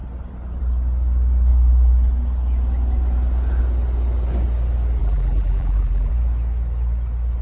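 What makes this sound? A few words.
vehicle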